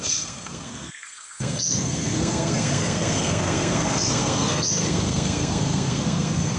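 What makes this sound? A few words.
bird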